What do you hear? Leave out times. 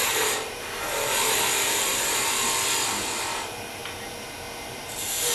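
Wood lathe running with a steady hum while a hand-held turning tool cuts a small spinning wooden spindle, making a hissing scrape of wood being cut. The scrape comes in passes.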